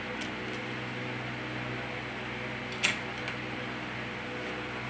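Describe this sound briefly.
Steady low hum with a hiss, like a fan running in a small room.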